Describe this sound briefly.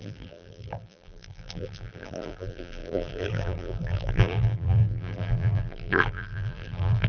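Underwater water noise picked up by a GoPro HERO6 below the surface: a muffled low rumble of moving water with scattered small clicks and crackles.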